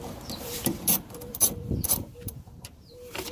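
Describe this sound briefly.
Ratchet wrench with a 10 mm socket on an extension clicking in quick runs as it backs out the bolts that hold the car door's rear window guide.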